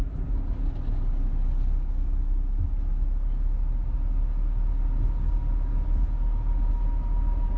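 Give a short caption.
Steady low rumble.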